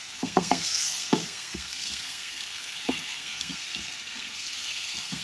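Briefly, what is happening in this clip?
Chicken pieces, potatoes and carrots sizzling in a frying pan while a wooden spatula stirs and turns them, knocking against the pan at irregular moments.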